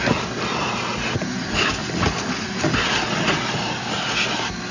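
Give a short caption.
Ridgid 16-gallon, 6.5 peak HP wet/dry shop vac running steadily, vacuuming car floor carpet.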